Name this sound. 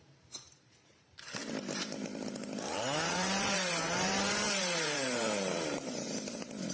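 brush cutter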